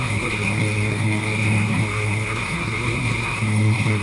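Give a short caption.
ATV engines running steadily as the quads drive through shallow water inside a concrete culvert, with the low engine tones wavering slightly in pitch over a constant wash of noise.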